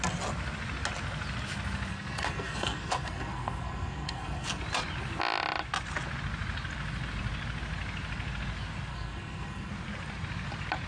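Metal ladle clinking and scraping against an aluminium cooking pot in a scattering of sharp taps, with one louder, drawn-out scrape about halfway through. A steady low rumble runs underneath.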